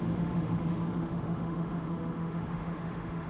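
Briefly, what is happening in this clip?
A machine running with a steady, constant-pitched low hum.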